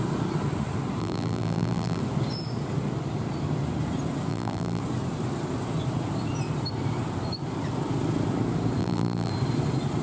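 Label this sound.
level crossing alarm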